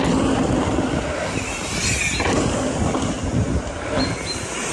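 Wind rumbling and buffeting on a handheld camera's microphone, a steady noisy hiss, with two brief knocks: one just after the start and one about halfway through.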